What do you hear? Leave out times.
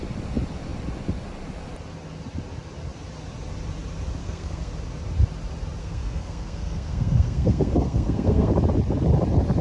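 A vehicle engine running low and steady at idle.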